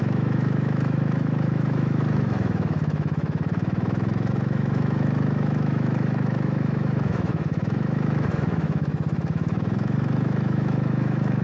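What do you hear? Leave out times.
Small quad bike's engine running at low road speed, its pitch dipping and picking up again a couple of times as the throttle eases and opens.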